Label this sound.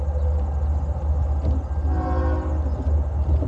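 train horn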